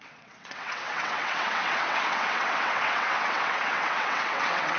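Audience applauding. The clapping starts about half a second in, swells over the next second and then holds steady.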